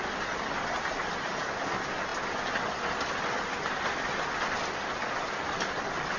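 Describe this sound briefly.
Steady rain: an even hiss, with scattered single drops ticking through it.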